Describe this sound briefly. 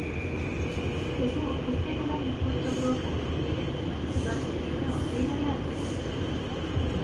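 Daegu Metro Line 1 subway car running between stations, heard from inside the car.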